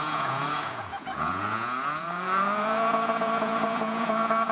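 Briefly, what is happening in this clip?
A FSO Polonez Caro rally car's engine revving hard through several passes, its note climbing and dropping over and over as it accelerates, shifts gear and slows for corners.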